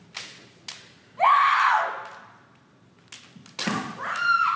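Kendo fighters striking with bamboo shinai: sharp clacks, with a heavier thud about three and a half seconds in. Two loud kiai shouts come through. The first, about a second in, falls in pitch. The second follows the thud and is held on one high pitch.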